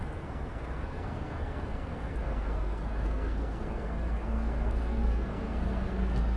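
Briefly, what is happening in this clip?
City traffic.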